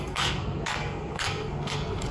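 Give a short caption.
Tamarind seeds dropped one at a time into the steel pits of a pallanguli (mancala) board: a long run of light clicks and clinks, coming in quick clusters with short pauses between, as the seeds are sown pit by pit.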